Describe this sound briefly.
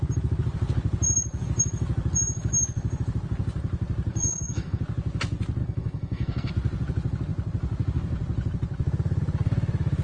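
Small engine running steadily at an even speed.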